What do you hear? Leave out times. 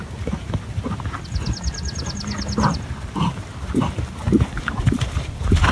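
A ridden horse's hooves thudding softly on an arena's sand footing in a steady gait.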